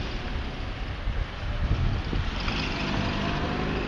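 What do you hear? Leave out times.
City street traffic: cars driving past, with wind noise on the microphone.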